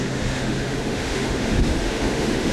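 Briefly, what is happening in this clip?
A motorboat's outboard engine running as the boat passes close by, its low steady drone mixed with wind buffeting the microphone.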